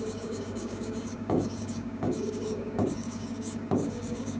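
Marker pen writing on a whiteboard: several short scratchy strokes, each starting with a light tap as the tip meets the board.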